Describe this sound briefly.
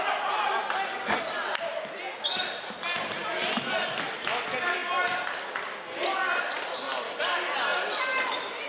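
A basketball bouncing on a hardwood gym floor during play, mixed with indistinct voices of players and spectators echoing through a large gym.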